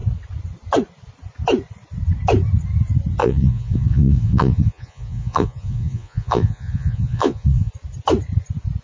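Watercock (cúm núm) calling: a short, sharp "óc" note that drops quickly in pitch, repeated about a dozen times at roughly one a second, over a low rumble.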